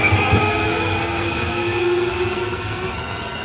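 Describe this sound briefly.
Electric train's traction motors and inverter whining in several tones that climb slowly in pitch as it speeds up, the sound fading away as the train draws off.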